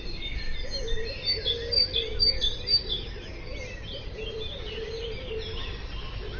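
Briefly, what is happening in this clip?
Dawn chorus: many songbirds singing and chirping over one another.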